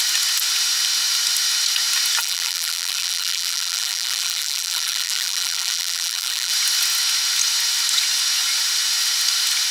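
Steady hiss of room and recording noise, with a faint low hum and a few scattered soft clicks and ticks.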